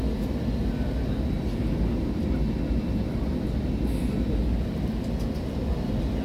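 Steady low rumble of cabin noise inside an Airbus A320neo on final approach: engine and airflow noise, with a faint steady hum.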